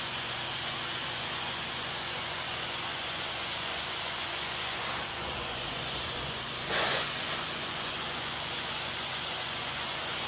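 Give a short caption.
Carpet cleaning wand on a Sapphire Scientific 370 truck-mount steam cleaning system, extracting: a steady rushing hiss of suction and spray over a low, steady hum.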